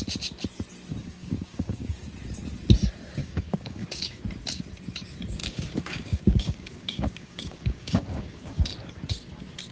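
Irregular wet crunching and chewing with sharp clicks, as live crabs are eaten.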